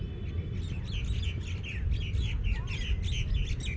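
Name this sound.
bird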